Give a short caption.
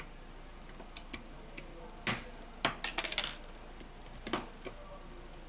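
Small sharp clicks and taps of phone parts being handled and pressed into a smartphone frame: scattered single clicks.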